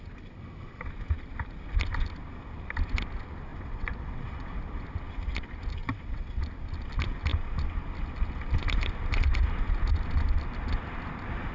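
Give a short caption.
Mountain bike ridden over a dirt singletrack, picked up by a helmet-mounted camera: a constant low rumble of tyres and jostling, broken by frequent sharp clacks and rattles as the bike jolts over roots and bumps.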